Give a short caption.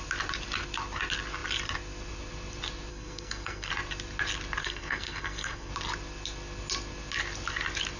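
A spoon stirring chutney into thick yogurt in a ceramic bowl.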